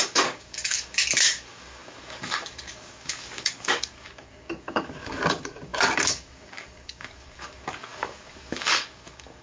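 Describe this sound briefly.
Tin snips working at the freshly cut end of a steel bar.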